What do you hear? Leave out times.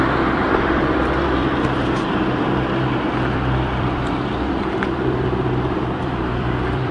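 Car engine running steadily with road noise, as from a car driving along a street.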